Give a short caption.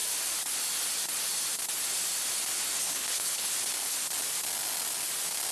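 Tenya Cut 80 air plasma cutter, fed by its built-in compressor, cutting through thick steel plate: a loud, steady hiss of the arc and air jet with a faint crackle.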